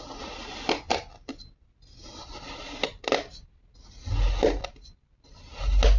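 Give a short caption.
Knife slicing through kinetic sand, one slice at a time.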